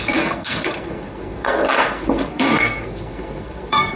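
Metal cookware clattering on a gas stove: about six sharp knocks and clinks. Near the end, a frying pan set down on the burner grate gives a ringing clank.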